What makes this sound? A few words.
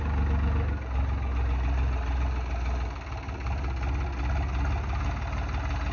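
tractor engine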